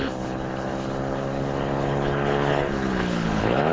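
Single-cylinder four-stroke engine of a 2019 Beta RR 125 LC supermoto, running with the dB-killer taken out of the exhaust. The engine note holds and sags slightly, dips about three and a half seconds in, then climbs sharply and grows louder as the bike accelerates toward the microphone.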